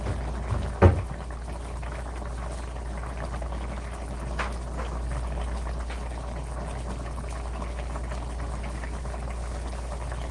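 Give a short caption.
Red chili-sauce chicken stew simmering in a stainless steel pot, a steady bubbling over a low hum.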